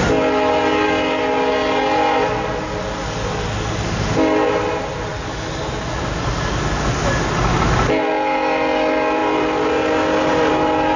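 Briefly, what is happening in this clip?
A Norfolk Southern freight locomotive's air horn sounds two long chord blasts.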